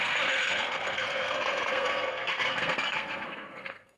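Hydraulic floor jack being let down under the weight of a pickup truck, its release valve giving a steady hiss with a couple of sharp clicks about two and a half seconds in. The hiss fades out just before the end.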